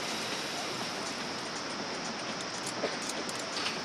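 Steady rush of a whitewater river's rapids, with a few faint clicks in the second half.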